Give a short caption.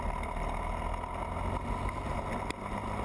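Racing kart's engine running at speed, heard from a camera mounted on the kart, its note rising and falling a few times through the lap.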